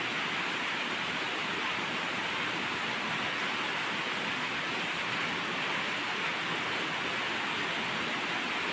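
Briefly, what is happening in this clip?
Heavy rain pouring steadily, a dense even hiss, falling on the corrugated roof overhead and the waterlogged ground, with runoff streaming off the roof edge.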